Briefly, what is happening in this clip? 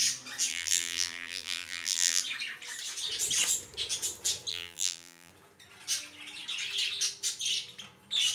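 Pet cockatiels and budgerigars chirping and squawking in a near-continuous stream of short high calls.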